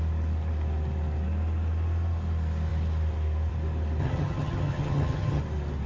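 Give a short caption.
Outboard motor of an inflatable boat running steadily under way.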